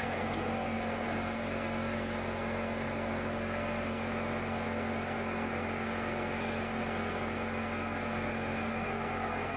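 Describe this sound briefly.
Pneumatic framing nailer firing several sharp shots into a wood beam.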